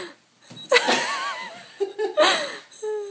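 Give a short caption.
Laughter in several bursts.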